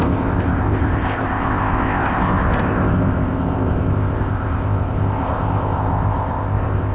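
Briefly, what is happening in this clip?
Car traffic passing close by, tyre and engine noise swelling and fading as each car goes past, over a steady low rumble of road traffic.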